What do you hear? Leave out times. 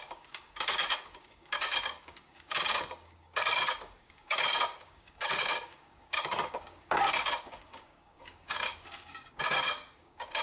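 Wooden bowl blank being turned on a foot-powered pole lathe.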